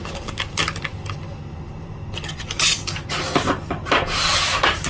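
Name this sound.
candy wrapper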